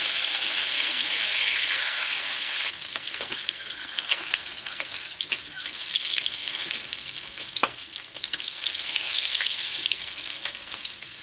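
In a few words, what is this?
frying fish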